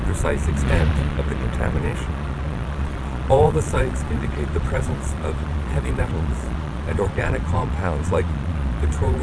Montreal: Lachine Canal: Footbridge at Atwater - Lachine Canal: Footbridge at Atwater
Soundscape of Atwater bridge area with text about ecological history of the area read by Peter C. van Wyck.